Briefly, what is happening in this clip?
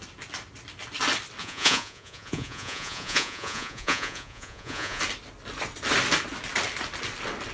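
Plastic packaging crinkling and rustling as the metal parts of a laminate floor cutter are unwrapped and handled, with sharp clicks and knocks of the metal parts throughout.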